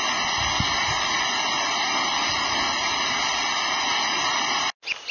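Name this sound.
hiss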